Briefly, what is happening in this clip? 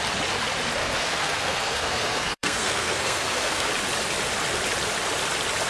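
Small, shallow brook running over stones.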